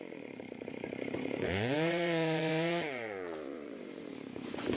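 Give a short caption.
A chainsaw revving to high speed and dropping back to idle in four long bursts, its pitch wavering while held at high revs.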